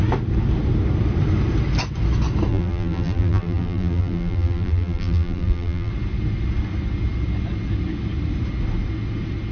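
Cabin noise inside a Boeing 777-300ER on its landing rollout: a steady low rumble of the GE90 engines and the rolling aircraft, easing off gradually. There is one sharp click about one and a half seconds in.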